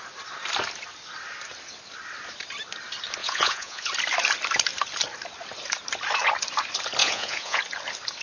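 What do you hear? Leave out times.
Water splashing and sloshing in a metal basin as frogs are handled and washed by hand.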